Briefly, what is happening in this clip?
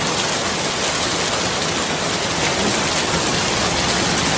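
Steady rain falling, an even hiss with faint scattered ticks of drops.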